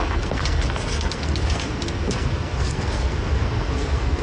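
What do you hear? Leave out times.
Steady low rumble of wind on the microphone over the rush of a fast-flowing rocky river.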